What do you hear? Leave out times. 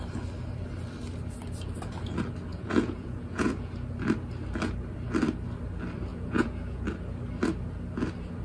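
Chunks of baked Argo cornstarch being crunched and chewed in the mouth.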